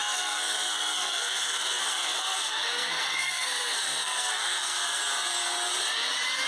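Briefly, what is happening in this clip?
Electric angle grinder running, its motor whine rising and falling several times as its speed changes under load.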